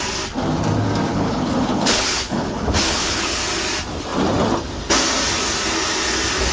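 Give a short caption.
Home-built vapor blaster gun spraying glass-bead and water slurry inside its cabinet, with compressed air fed in: loud hissing blasts that cut in and out about half a dozen times, over a steady wet splashing of slurry. The air is atomizing the slurry, the sign that the blaster works.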